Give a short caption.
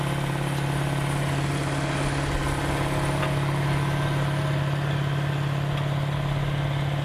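Large articulated farm tractor's diesel engine running steadily.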